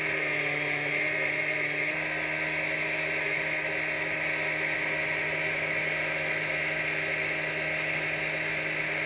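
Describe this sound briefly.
Handheld power saw with a masonry blade cutting into the brick wall.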